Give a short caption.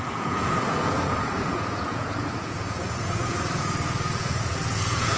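Street traffic.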